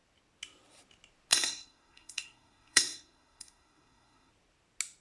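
Sharp metallic clicks of a small .320 Bulldog revolver's action being worked by hand: about six clicks with a short ring after each, the two loudest about a second and a half apart near the middle.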